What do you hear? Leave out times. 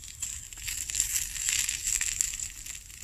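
Meat frying in a pan on a grill over a campfire: a faint sizzle full of fine crackles.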